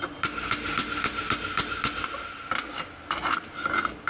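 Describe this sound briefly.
Chipping hammer tapping and scraping slag off a flux-core weld bead on steel plate.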